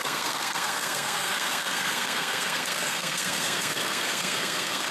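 HO scale model train running along the track: a steady whir from its small electric motor and wheels with light clicks on the rails.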